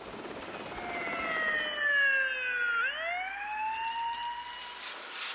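Emergency-vehicle siren wailing: its pitch slides down for about two seconds, then sweeps back up and levels off.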